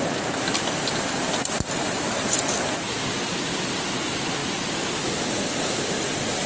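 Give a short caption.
Steady rush of flowing river water, broken by a few short, sharp clicks and pops.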